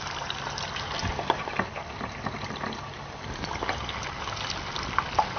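Hot oil in a countertop deep fryer sizzling with many small irregular crackles as raw fish cakes are lowered into it to fry.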